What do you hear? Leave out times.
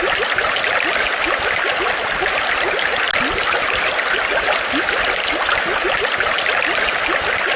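Steady bubbling, trickling water ambience, thick with many small quick bubble blips.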